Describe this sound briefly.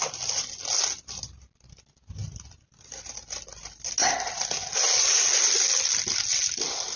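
Disposable plastic glove crinkling and rustling as a gloved hand works a squeeze bottle of tie-dye.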